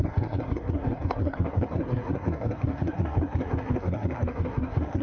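Small boat engine running steadily with an even, rapid pulsing beat, plus one sharp click about a second in.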